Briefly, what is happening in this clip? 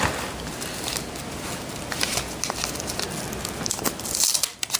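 Wax paper wrapper of a 1985 Topps Garbage Pail Kids pack crinkling and tearing as it is opened by hand.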